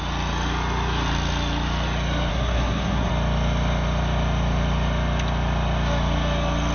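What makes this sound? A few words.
lawn mower engine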